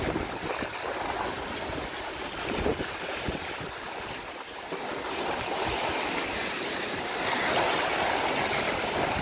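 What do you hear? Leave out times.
Storm wind buffeting the microphone over the rushing wash of water along the hull of a heeled sailing yacht pushing through rough seas.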